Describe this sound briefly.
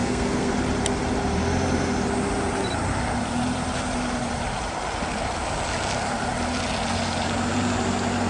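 Diesel railcar (KiHa 47) running in the distance.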